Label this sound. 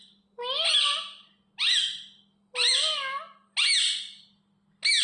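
parrot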